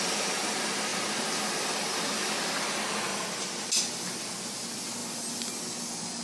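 Steady hum and hiss from a Metra bilevel passenger car beside the platform, its equipment running. A single sharp click about three and a half seconds in, after which the hum eases slightly.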